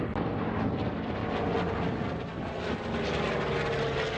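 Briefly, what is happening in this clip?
Radial-engine WWII warbird fighter making a low pass, its piston engine and propeller droning loud and steady.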